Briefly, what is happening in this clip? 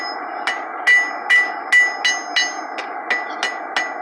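Hand hammer striking a hot iron bar on a steel anvil, drawing out and tapering the top end of a wrought iron hook. Each blow rings with a clear, high anvil ring.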